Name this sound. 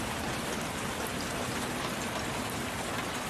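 noise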